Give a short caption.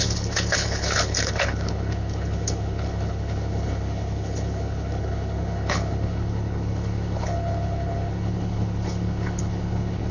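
Bobcat T300 skid steer's diesel engine running steadily with an even low hum.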